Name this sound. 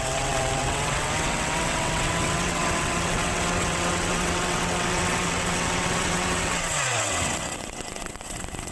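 brush cutter engine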